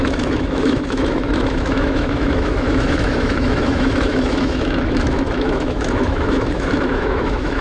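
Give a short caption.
Mountain bike descending a dirt trail.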